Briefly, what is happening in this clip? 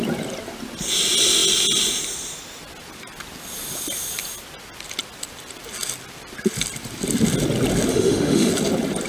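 Scuba diver breathing through a regulator underwater.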